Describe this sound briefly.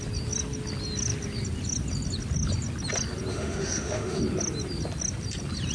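Rural outdoor ambience.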